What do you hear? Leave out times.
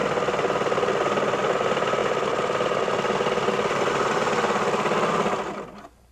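Baby Lock Celebrate serger running at a steady speed, stitching a knit waistband seam.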